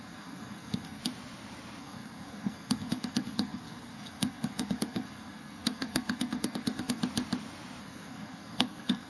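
Small tactile pushbuttons on a breadboard clicking as they are pressed, in quick runs of several clicks, up to about eight a second, with single clicks near the start and end.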